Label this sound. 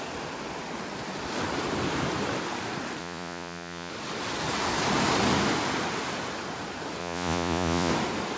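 ocean waves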